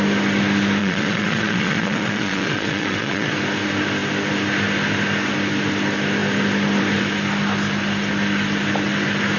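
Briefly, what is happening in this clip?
Samsung Ecobubble 8kg front-load washing machine running mid-wash, a steady, even motor hum.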